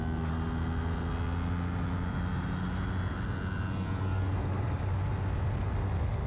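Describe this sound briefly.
Kawasaki Ninja 300's parallel-twin engine running hard at speed, its note gliding up and down as the revs change, under a constant rush of wind on the microphone.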